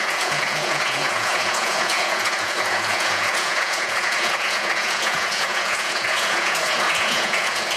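Audience applauding steadily, a dense patter of many hands clapping, which dies down near the end.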